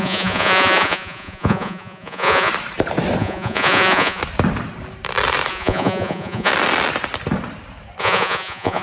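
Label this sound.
fireworks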